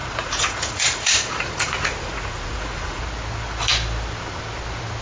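Light metal clicks and taps from the Ruger Single Six revolver's cylinder being fitted back into its frame: a quick cluster of clicks a second or two in, then a single click later.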